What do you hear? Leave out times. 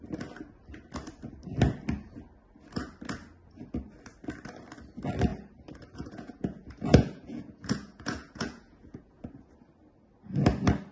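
GAN Megaminx being turned with one hand: rapid, irregular plastic clicks and clacks as its faces snap round.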